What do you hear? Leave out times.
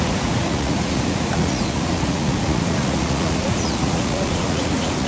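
Heavy surf breaking and washing over lava rocks.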